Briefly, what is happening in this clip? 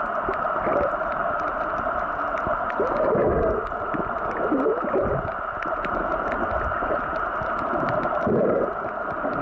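Muffled underwater noise picked up by a waterproof compact camera's built-in microphone while moving over a shallow reef: a steady dull hiss of water.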